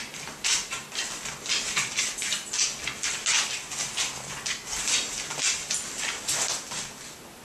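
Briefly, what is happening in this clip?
Dogs' claws clicking and scratching on a hardwood floor as a puppy and a larger dog move about.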